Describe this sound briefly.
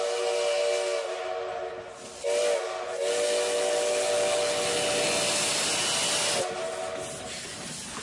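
Steam whistle of the Mogiana 206 steam locomotive blowing the level-crossing signal as it approaches.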